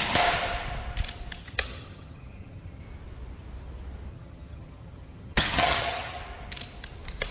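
Two shots from a magazine-fed air rifle about five and a half seconds apart, each a sharp crack with a short echoing tail, followed a second or so later by a few quick clicks as the action is cycled for the next pellet.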